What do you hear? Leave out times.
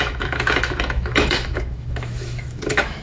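Hand tools and metal parts clicking, clinking and scraping in short separate bursts as the dirt bike's rear axle and chain adjusters are worked loose, with a low steady hum underneath.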